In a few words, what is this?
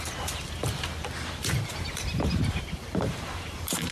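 footsteps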